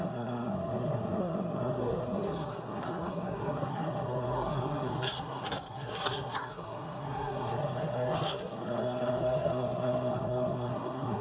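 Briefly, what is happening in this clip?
Yanmar mini excavator's diesel engine running steadily under the cab, with a whine that drops out and returns several times as the hydraulics work. A few sharp clanks come from the chain and the dragged steel I-beam.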